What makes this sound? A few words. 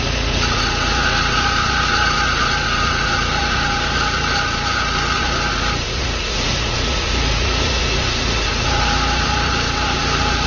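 bench grinder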